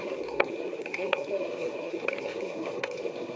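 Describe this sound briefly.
A miniature pinscher making play noises while tugging at a towel, over a steady unbroken hum.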